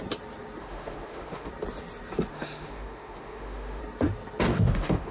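Objects being handled and put away on a table: a few faint clicks, then three louder knocks near the end as things are set down.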